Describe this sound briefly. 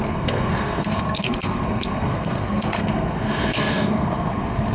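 Scattered small plastic and metal clicks and taps as fingers and a screwdriver jiggle a laptop LCD panel's cable connector out of its clip.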